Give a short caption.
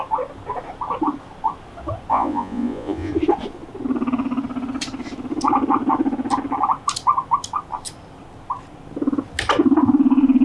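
Guinea pigs vocalising.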